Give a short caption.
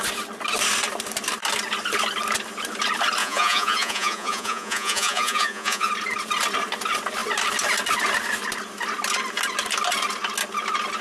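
Dense, irregular light clicking and scratching from hand work at a dental bench: a pencil on a stone dental cast and small orthodontic wire parts handled with instruments, over a steady low hum.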